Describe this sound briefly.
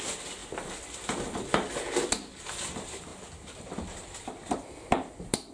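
Scattered clicks, taps and light knocks of hand work on a removed motorcycle fuel tank and the round metal fitting set in it.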